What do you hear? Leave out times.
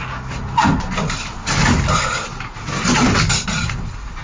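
Irregular scraping and clicking from a hand tool worked in short strokes against a caravan's ceiling panel.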